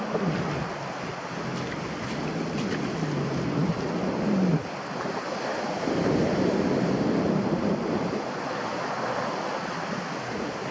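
Sea surf washing over foam and wet sand, a steady rushing of water, with some wind noise. A low wavering tone runs under it and stops abruptly about five seconds in.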